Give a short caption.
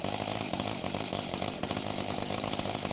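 Echo CS-590 two-stroke chainsaw, fitted with a CS-620 carburetor and ignition coil at stock carb settings, on its first start after the rebuild.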